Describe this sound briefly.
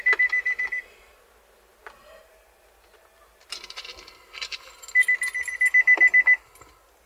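Plastic bag crinkling and scattered handling clicks.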